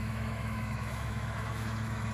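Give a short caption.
Tractor diesel engine running with a steady low hum.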